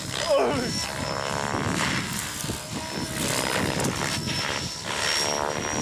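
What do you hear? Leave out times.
Radio-controlled helicopter in aerobatic flight: rotor blades and motor whining, the pitch and loudness sweeping up and down as it flips and swoops, over a steady high whine.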